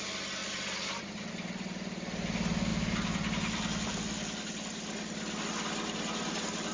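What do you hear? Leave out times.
Circular sawmill running, its large head saw spinning as oak is fed through it and sawn into boards.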